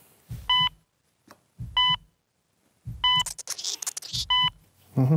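Heart-rate monitor beeping at a slow, even pace, one short beep about every 1.3 seconds, each with a low thud under it. A brief rustle of handling comes in the middle.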